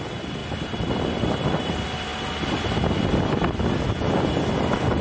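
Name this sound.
tractor horn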